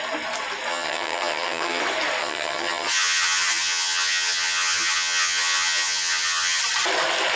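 Vermicelli boiling hard in water in a nonstick frying pan on a high flame: a steady bubbling hiss, a little thinner from about three seconds in until near the end.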